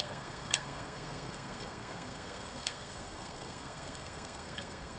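Batter sizzling steadily in a hot cast-iron chrysanthemum-bread (gukhwappang) mold, with a few sharp clicks of a metal spatula against the mold and scoop as custard-cream filling is dropped into the cups. The loudest click comes about three-quarters of a second in.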